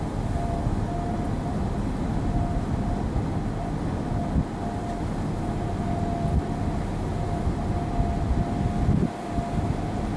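Wind rumbling on the microphone, with a few low thumps from gusts hitting it. A thin steady tone keeps breaking in and out.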